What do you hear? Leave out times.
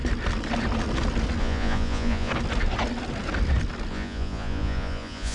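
Mountain bike riding down a loose dirt trail: tyres rolling and crunching over dirt and rock, with frequent clicks and knocks as the bike rattles over bumps, over a constant rush of wind noise.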